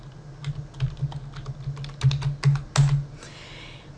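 Typing on a computer keyboard: an irregular run of key clicks that thins out about three seconds in.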